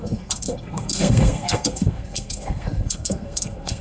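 Car tyres rolling slowly over a gravelly, sandy lane: irregular crackling and popping of grit under the tyres, with a heavier bump at about one to one and a half seconds in.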